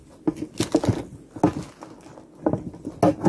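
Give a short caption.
Salad being tossed in a bowl: lettuce leaves rustling and crunching, with irregular sharp clicks and knocks of the utensils against the bowl. A faint steady hum runs underneath.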